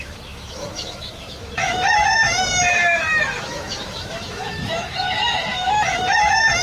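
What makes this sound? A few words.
rooster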